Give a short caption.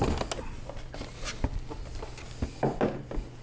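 A cardboard board-game box being opened and unpacked, with irregular knocks and taps as parts are lifted out and set on the table, along with plastic crinkling and cardboard scraping.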